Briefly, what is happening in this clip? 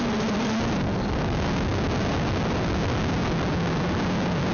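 Small multirotor drone's motors and propellers buzzing loudly, heard through the aircraft's own camera microphone, with a steady hiss. The hum wavers up and down in pitch as the drone descends toward the ground.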